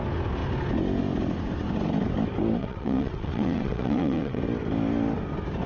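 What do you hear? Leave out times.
Motocross dirt bike engine revving hard under race riding, its pitch rising and falling again and again.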